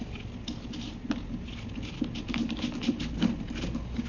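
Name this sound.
fan grille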